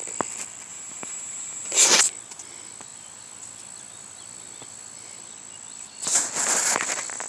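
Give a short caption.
Handling noise from a phone.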